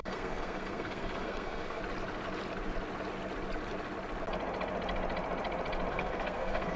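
Narrowboat's inboard diesel engine running steadily as the boat cruises along the canal.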